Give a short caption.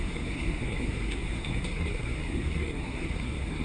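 Steady cabin noise inside an Airbus A319 on final approach.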